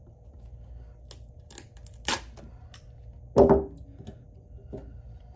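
Sharp clicks and snaps as pliers break the old plastic edge guard away from a pickleball paddle's rim. About three and a half seconds in comes a louder knock as metal pliers are put down on the table among the other tools.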